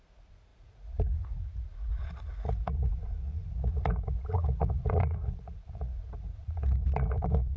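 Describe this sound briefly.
Underwater, muffled through a camera housing: a quiet stretch.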